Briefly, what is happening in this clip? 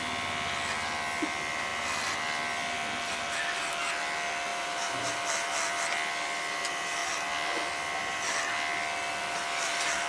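Cordless electric hair clipper running with a steady buzz, cutting hair held up on a comb (clipper-over-comb), with brief scattered rustles as the blades pass through the hair.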